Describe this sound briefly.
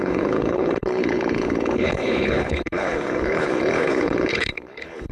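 Chainsaw cutting through a fallen tree trunk, its engine pitch sagging each time the chain bites into the wood.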